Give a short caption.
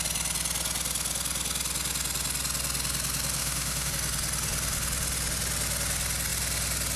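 Home-built steam motorcycle engine running steadily on compressed air at about 6 atmospheres, with an even low hum and a hiss of air. It runs smoothly, its reworked valves and enlarged steam passages working well.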